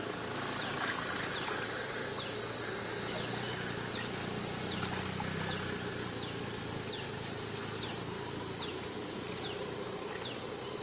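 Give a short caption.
A steady, high-pitched chorus of insects buzzing without a break.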